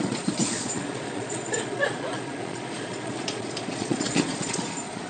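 Pembroke Welsh Corgi puppy hopping and pouncing on carpet: a scatter of quick, soft paw thumps and taps, several close together.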